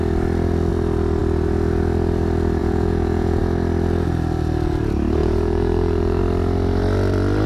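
Kawasaki KLX 110 pit bike's small single-cylinder four-stroke engine running under steady throttle. About halfway through the note dips and wavers for about a second, then climbs in pitch near the end as the bike accelerates.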